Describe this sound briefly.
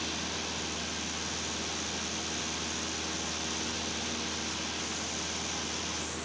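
Steady drone of a Cessna single-engine plane's piston engine and propeller in cruise, heard inside the cabin, with a low hum under a dense rush of air noise.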